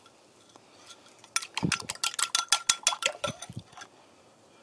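Three eggs being beaten in a bowl: a utensil clinking rapidly against the bowl for about two seconds, starting about one and a half seconds in, with a faint ringing from the bowl under the strokes.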